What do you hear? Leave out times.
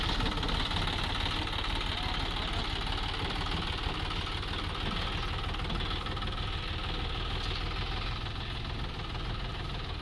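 John Deere 5050E tractor's three-cylinder diesel engine running steadily under load as its front dozer blade pushes soil.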